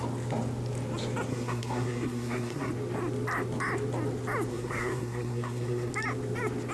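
Newborn Bernese Mountain Dog puppies squeaking: many short, high squeaks, scattered and in quick little runs, over a steady low hum.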